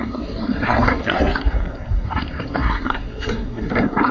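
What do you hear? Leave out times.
Kayak paddle strokes: the blades dip and splash in the water at an irregular pace, with water slapping around the hull. Underneath runs a steady low rumble of wind on the microphone.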